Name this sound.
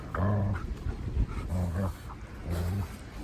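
dog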